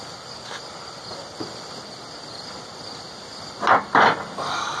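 Crickets chirring steadily. About three and a half seconds in, two loud clanks close together, then a brief scrape and a lighter knock, as the steel sawmill carriage is handled on its track.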